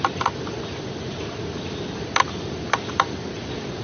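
Screwdriver clicking on the terminal screws of a solar charge controller while a wire terminal is tightened: two light clicks about half a second in, then three sharper clicks between two and three and a half seconds in.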